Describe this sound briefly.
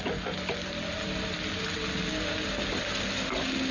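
Sliced onions and green chillies sizzling in hot oil in a nonstick kadai over a high gas flame, stirred with a wooden spatula. Steady frying hiss, with scattered sharp taps and scrapes of the spatula against the pan.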